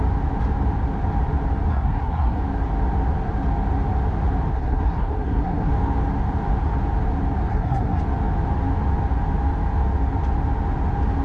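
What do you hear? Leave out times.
X40 electric multiple unit running steadily, heard from inside the driver's cab.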